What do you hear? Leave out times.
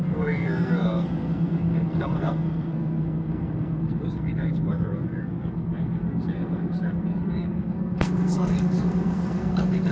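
Steady drone of a pickup truck driving, engine and road noise heard inside the cab.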